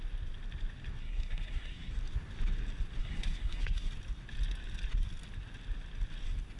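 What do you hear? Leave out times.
Mountain bike running fast down a loose gravel trail: wind buffets the camera microphone with a low rumble, the tyres hiss and rattle over stones, and the bike gives scattered sharp clicks and knocks over the bumps.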